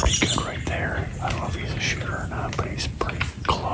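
A person whispering faintly, with a few sharp ticks and rustles; the loudest tick comes just after the start.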